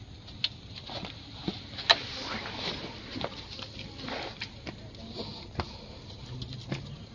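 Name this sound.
fish splashing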